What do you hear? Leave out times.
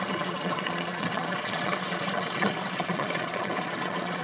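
Water running steadily from the hose inlet into the tub of a Ramtons single-tub washing machine as it fills, with a faint steady low hum underneath.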